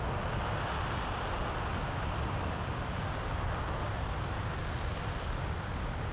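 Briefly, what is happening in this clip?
RS-25 liquid-hydrogen/liquid-oxygen rocket engine (developmental engine E0525) firing during a hot-fire test. It makes a loud, steady, unbroken rushing noise with a deep rumble underneath.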